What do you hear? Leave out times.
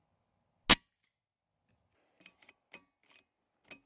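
Three shots from a KalibrGun Cricket 2 Tactical .22 PCP bullpup air rifle.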